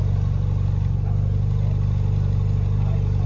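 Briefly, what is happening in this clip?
Steady low rumble of street traffic, unchanging throughout, with a few faint clicks.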